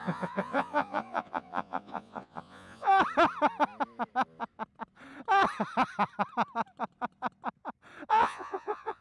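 Someone laughing hard in a long fit of quick ha-ha pulses, with several louder bursts along the way.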